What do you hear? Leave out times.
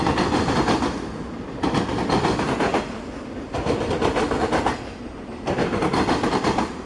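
Double-stack intermodal freight cars rolling past.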